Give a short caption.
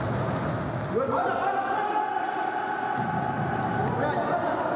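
Futsal ball kicks and bounces knocking on a hard indoor court, with players shouting in a reverberant sports hall.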